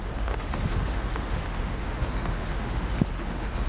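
Floodwater rushing down a concrete flood channel: a steady, even rush of water with a low rumble underneath.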